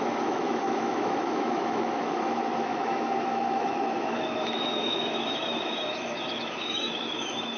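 Commuter train running on the tracks: a steady rolling noise, with high metallic wheel squeal setting in about halfway through.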